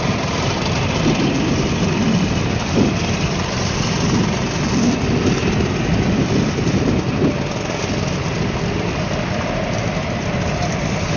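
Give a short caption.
A stream of vintage two-stroke scooters, Lambrettas among them, running at low speed as they ride past one after another, the engine note swelling and fading as each one passes.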